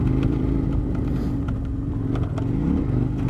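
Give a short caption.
KTM 1090 Adventure R's V-twin engine running under load as the motorcycle climbs a loose, rocky dirt track, the revs rising and falling.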